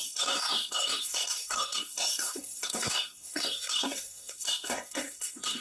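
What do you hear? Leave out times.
A spoon stirring and scraping vegetables in a steel pot.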